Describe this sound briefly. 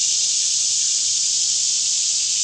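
A loud, steady, high-pitched chorus of insects in summer woodland, swelling and fading slowly.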